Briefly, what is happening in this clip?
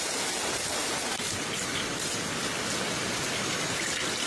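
Steady hiss of a stream at the water's edge, broken by scattered light clicks and rustles.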